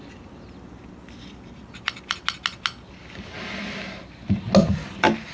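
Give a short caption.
Handling noise from a Colt Government Model .22 LR 1911 pistol: scattered light clicks.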